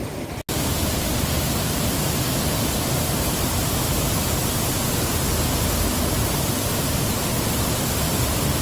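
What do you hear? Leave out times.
Outdoor street ambience: a steady rumble and hiss of traffic.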